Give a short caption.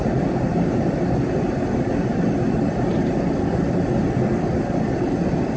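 Steady low rumbling room noise with no distinct events.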